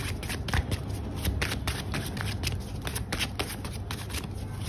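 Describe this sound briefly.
A deck of tarot cards being shuffled by hand: a continuous, irregular run of soft card clicks and slaps as the cards are passed through the hands.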